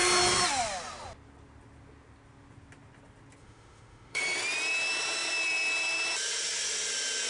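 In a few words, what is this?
power drill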